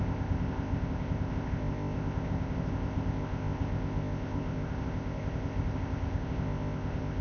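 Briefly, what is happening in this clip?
Class 166 diesel multiple unit heard from inside the carriage while under way: a steady drone of the underfloor diesel engine and the rumble of the train running on the track, with a constant hum that holds one pitch throughout.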